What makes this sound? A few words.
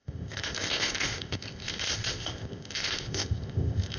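slime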